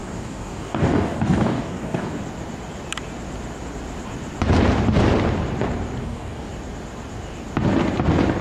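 Aerial fireworks shells bursting: three booms, each followed by a second bang about half a second later, then fading over a second or so.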